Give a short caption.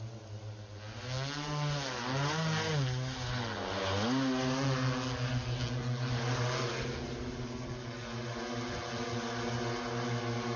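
Six-rotor agricultural spraying drone's propellers whirring.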